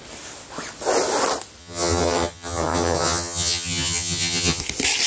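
Close-up ASMR scratching and tapping on plastic LED finger lights: several scratchy strokes of about half a second each, then denser scratching with quick clicks and soft low thumps in the second half, loudest near the end.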